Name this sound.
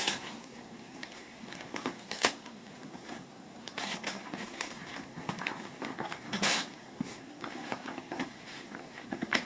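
wrapping paper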